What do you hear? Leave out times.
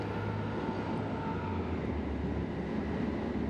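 ET122 diesel railcar pulling away under power: a steady engine drone whose pitch shifts in steps, echoing in the rail tunnel.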